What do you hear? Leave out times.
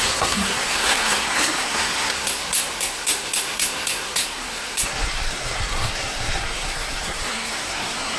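Steady rush of running water under the noises of pitching a nylon tarp tent: rustling and handling knocks.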